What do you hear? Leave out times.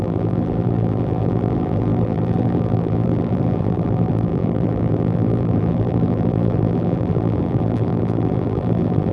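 Steady cabin noise inside a Bombardier CRJ700 regional jet in flight: the rear-mounted GE CF34 turbofans drone as a low rumble with a few steady whining tones over it, unchanging throughout.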